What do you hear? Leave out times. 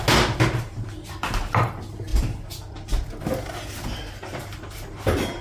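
Scattered knocks and clatters as a cardboard takeaway box and a white ceramic plate are handled on a wooden board.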